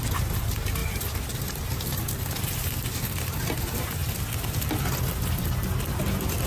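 Eggs frying in oil on a large flat steel griddle: steady sizzling with a few sharp pops or ticks scattered through, over a low steady rumble.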